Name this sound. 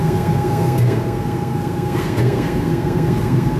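machine hum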